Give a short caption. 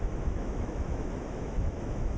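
Ocean waves washing in steady, continuous surf, with wind rumbling on the microphone.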